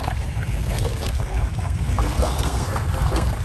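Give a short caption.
Wind buffeting the phone's microphone as a steady low rumble, with scattered faint rustles and knocks from the phone being handled.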